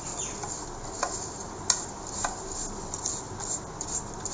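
Silicone pastry brush swept over oiled butter paper in a metal cake tin: faint soft brushing and papery rustling, with three light clicks in the middle.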